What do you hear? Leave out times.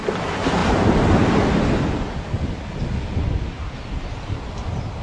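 Ocean surf washing up a sandy beach, with wind buffeting the microphone.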